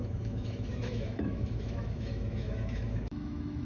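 Café room ambience: a steady low hum with faint background voices, and one sharp knock about one and a half seconds in. Just before the end the background changes abruptly to a different steady hum.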